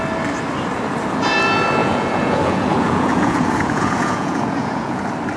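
A church bell ringing: an earlier stroke dies away at the start, and a fresh stroke about one and a half seconds in rings out and fades over about a second, over steady street background noise.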